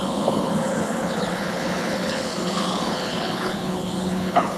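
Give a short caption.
TIG welder in DC spot-weld mode.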